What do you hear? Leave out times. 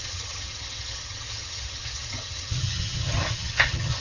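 Chopped onions sizzling in hot oil in a clay pot while a ladle stirs them.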